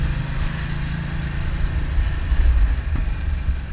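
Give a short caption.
2015 Ducati Multistrada's L-twin engine running on the move, its pitch rising and falling with the throttle, under heavy wind rumble on the camera microphone.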